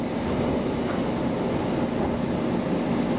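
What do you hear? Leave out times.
Steady rumbling noise heard inside a JR Kyushu KiHa 200 diesel railcar.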